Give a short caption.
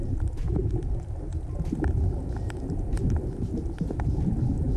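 Underwater sound picked up by a camera below the surface: a steady muffled rumble of moving water with scattered sharp clicks.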